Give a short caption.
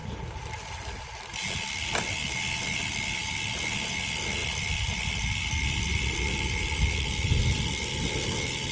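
Bicycle tyres rolling over packed dirt and loose gravel, with a steady rumble and wind on the handlebar-mounted microphone. A rear freehub buzzes in stretches while coasting, cutting out and coming back several times.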